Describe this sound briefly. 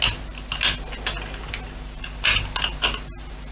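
Scattered light clicks and knocks of plastic and metal as an airbox plate with four inlet mouths is worked down onto a motorcycle's four-carburettor bank.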